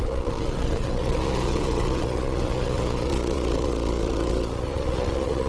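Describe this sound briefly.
A mini bike's small engine running under way, its note stepping up and down as the throttle is worked.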